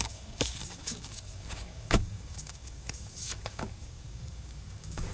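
Pokémon trading cards and a foil booster pack being handled: scattered soft taps and rustles, the clearest a sharp tap about two seconds in.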